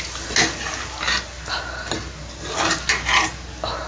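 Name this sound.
spatula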